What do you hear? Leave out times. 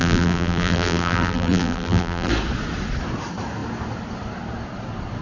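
Road traffic on a city street.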